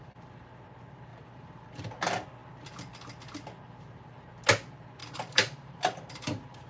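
Irregular sharp clicks and knocks from handling work at a sewing machine, beginning about two seconds in, over a low steady hum.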